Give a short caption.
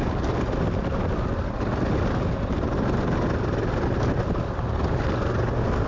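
Enduro dirt bike engine running steadily as it is ridden.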